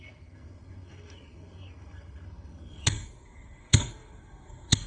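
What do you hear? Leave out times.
Stone pestle pounding ginger and garlic on a grooved stone mortar.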